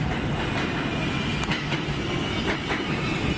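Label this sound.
subway train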